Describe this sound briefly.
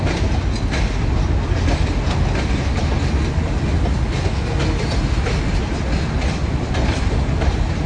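Passenger coaches rolling slowly past on a shunting move, their wheels clicking over rail joints and points, over a steady low rumble.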